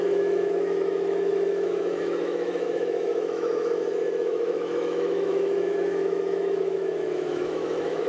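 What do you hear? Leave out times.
Remote-control Panther tank model driving, its simulated engine sound rising in pitch as it pulls away, holding steady.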